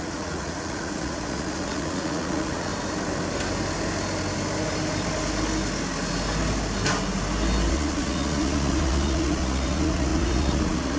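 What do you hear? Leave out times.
Diesel engines of a Komatsu PC200 excavator and a dump truck running steadily, with a few sharp knocks.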